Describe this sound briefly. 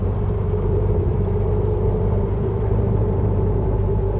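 International Harvester tractor engine running under load, heard from inside the cab as the tractor is driven.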